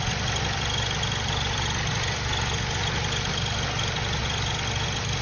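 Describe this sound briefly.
Mazda 6 (GG) engine idling with a steady high-pitched whistle above the engine note. The owner traces the whistle to the exhaust manifold side and does not know its cause.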